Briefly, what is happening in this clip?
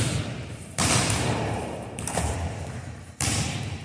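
Basketball bouncing and being dribbled on a hardwood gym floor.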